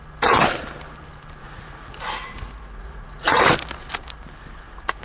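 Slow, heavy crunching noises: two loud ones about three seconds apart, each about a third of a second long, with fainter ones between them and a single small click near the end.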